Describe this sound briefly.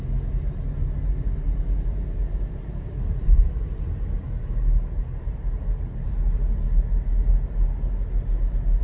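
Volkswagen T-Cross running and tyres rolling, heard as a low rumble inside the cabin as the car drives at city speed.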